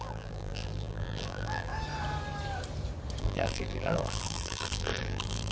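Fishing reel clicking in rapid runs as a hooked heavy fish is fought, starting about halfway through and getting louder near the end.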